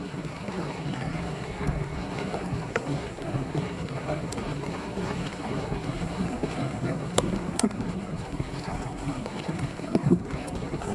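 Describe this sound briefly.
Polygon Siskiu mountain bike's knobby tyres rolling over desert gravel, a steady rushing noise with wind buffeting the microphone.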